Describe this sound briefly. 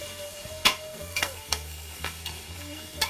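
Pork cubes sizzling in oil and butter, seared over high heat in a stainless steel pot, while metal tongs stir them and clink against the pot several times.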